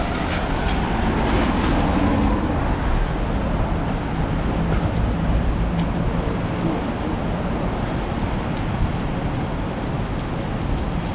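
Street noise in a typhoon: a steady, dense rush of rain and wind, with road traffic running through it.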